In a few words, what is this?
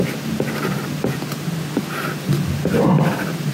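stylus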